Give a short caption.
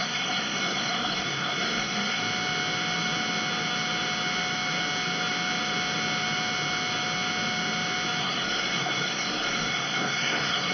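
Steady electrical hum with several fixed, high-pitched whining tones over a faint hiss, unchanging in level.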